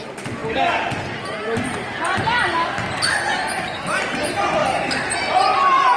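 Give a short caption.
A basketball bouncing on a gym's hardwood floor during game play, with players' and spectators' voices calling out. The sound echoes in the large gym.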